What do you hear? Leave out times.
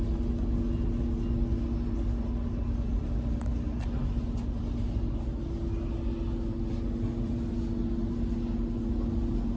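Steady low rumble with a constant two-note hum, heard from inside a car's cabin: the machinery of a tunnel car wash (Coleman Hanna equipment) running as the car enters the tunnel.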